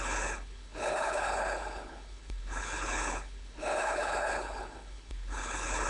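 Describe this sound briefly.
Deep, forceful breathing in and out in the style of Wim Hof power breathing.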